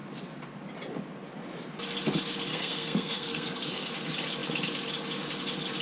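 Steady hiss in a small room with a faint steady hum, growing louder about two seconds in. Two light knocks come a little under a second apart soon after.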